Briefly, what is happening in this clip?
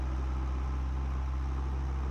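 Helicopter running on the ground close up, engine and main rotor turning at a steady speed: a loud, unchanging low drone.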